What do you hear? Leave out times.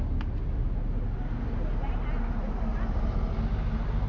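Road traffic with a large bus passing close by.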